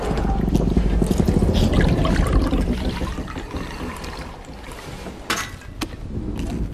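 Greedy eating: food torn and chewed noisily with wet mouth sounds, loudest in the first few seconds. Liquid is poured from a jug into a metal goblet, and two sharp clicks come near the end.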